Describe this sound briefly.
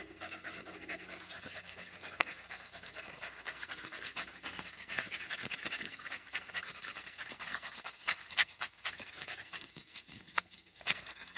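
Beagles panting hard.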